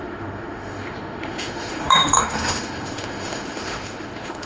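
A stainless steel mixing bowl clinking: two sharp, ringing metallic knocks in quick succession about one and a half seconds in, then a fainter one, while a hand mixes thick gram-flour and onion batter in the bowl.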